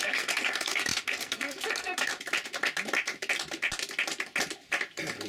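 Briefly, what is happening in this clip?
Small crowd clapping in a small room, with voices and cheers mixed in.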